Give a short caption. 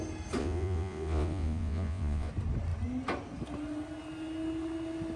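Garbage truck engines and hydraulics running with a steady whine and a deep rumble beneath it as a mini garbage truck's raised dump body empties into a rear loader's hopper.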